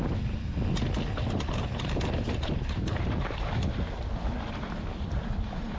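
Wind buffeting a GoPro's microphone during a mountain bike ride on a dirt trail, a steady low rumble, with many quick rattles and knocks from the Canyon mountain bike jolting over the rough ground.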